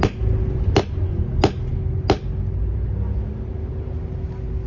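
Shoe repairer's small hammer tapping at a sneaker: four sharp taps about two-thirds of a second apart, stopping about two and a half seconds in.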